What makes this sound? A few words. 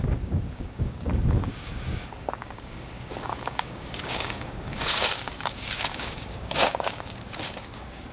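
footsteps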